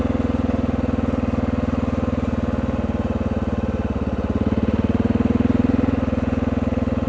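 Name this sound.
motorcycle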